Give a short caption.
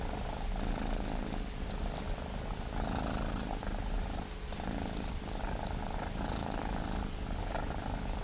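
Siberian kitten purring faintly and steadily while licking its fur.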